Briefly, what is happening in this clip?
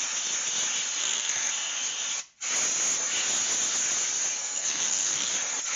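Compressed air from an air hose hissing loudly in long blasts, blowing leftover electrical parts cleaner out of a headlight wiring connector to dry it. The blasts are broken by short pauses.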